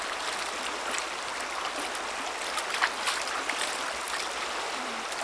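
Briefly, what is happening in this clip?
Steady rush of a shallow river flowing over stones.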